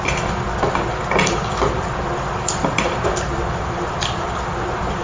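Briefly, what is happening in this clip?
Close-up eating sounds from chewing a mouthful of crispy fried pork belly and rice: irregular sharp clicks and smacks of the mouth.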